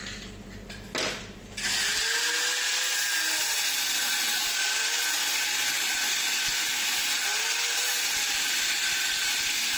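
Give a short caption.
Bench grinder running steadily while a plastic gear-shift mechanism part is pressed against its wheel, grinding material away, after a few light handling clicks.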